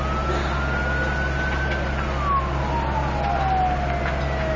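Emergency siren wailing, its single tone rising slowly to a peak about one and a half seconds in and then falling slowly, over a steady low hum.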